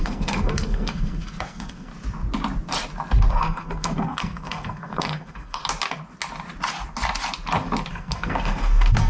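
Paper-and-foil instant coffee stick packets crinkling and rustling as they are torn open and emptied into a metal camp pot: a dense, irregular run of small sharp crackles. A louder burst of handling noise comes near the end.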